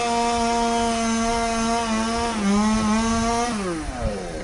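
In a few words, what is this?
chainsaw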